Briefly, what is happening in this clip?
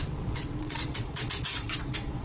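Fingernails picking and scratching at the metal nameplate on a thick cardboard eyeshadow-palette box, making a string of small, irregular crackling clicks.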